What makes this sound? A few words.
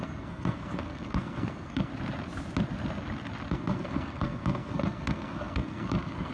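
fireworks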